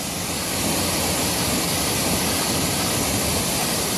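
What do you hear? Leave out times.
Pressure washer spraying a steady jet of water onto a pickup truck to rinse off the soap: a continuous, even hiss of spray.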